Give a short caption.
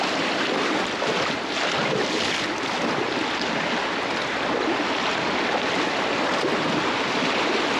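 River water rushing and splashing around an inflatable packraft in a riffle, a steady loud rush with repeated sharper splashes.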